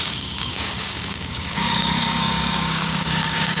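Dry twigs and cut branches rustling and crackling with small snaps as someone moves through and handles a pile of brushwood.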